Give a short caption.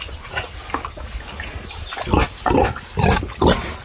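Domestic pig feeding at a trough: faint snuffling and chewing clicks.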